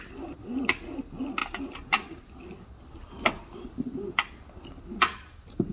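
Carpet-seaming hand tools worked over a carpet seam: a low rubbing scrape broken by six sharp clicks at irregular intervals, roughly one a second.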